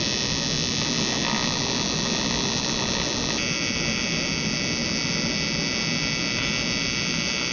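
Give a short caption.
AC TIG welding arc buzzing steadily while an AN10 fitting is welded onto a cast aluminium sump pan.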